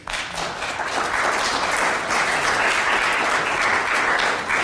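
An audience applauding, starting just after the start and dying away near the end.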